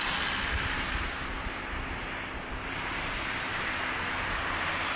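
Distant Boeing 747-400F jet engines on the landing rollout: a steady, even rushing roar with no distinct tones.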